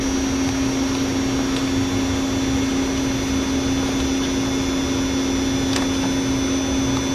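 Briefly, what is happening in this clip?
A steady electrical hum: one constant low tone with a few fainter higher tones over an even hiss, unchanging.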